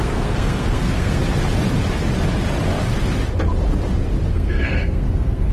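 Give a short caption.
Rogue wave breaking over a sailboat: a loud, continuous rumbling rush of crashing water.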